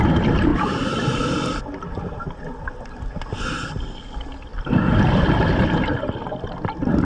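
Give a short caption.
Underwater water noise on the camera.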